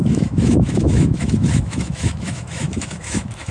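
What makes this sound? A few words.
hand saw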